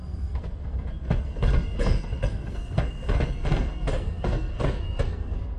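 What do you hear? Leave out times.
Diesel-pushed passenger train passing slowly: steel wheels clack rapidly over the diamond crossing and rail joints, with thin wheel squeal.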